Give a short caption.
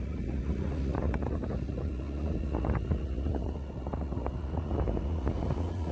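Wind buffeting the microphone of a moving motorcycle, a steady low rumble broken by irregular knocks, with the bike's engine and tyres running underneath.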